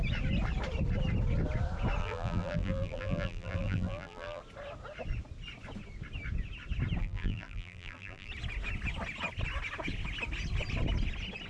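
A flock of chickens clucking, with many short overlapping calls, and a rooster crowing loudly near the end.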